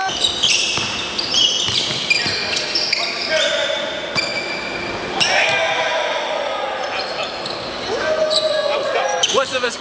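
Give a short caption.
Basketballs bouncing on a hardwood gym floor, with voices ringing out in the big hall.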